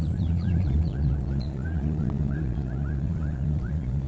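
A rapid run of short, high, falling chirps from an animal, several a second, that stops after about three seconds. Underneath is a steady low rumble, with a thin, constant high-pitched hum above it.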